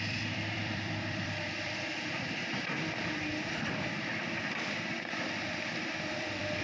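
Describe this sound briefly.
Tracked excavator's diesel engine running steadily with a low drone while the machine works a muddy slope, with a few knocks along the way.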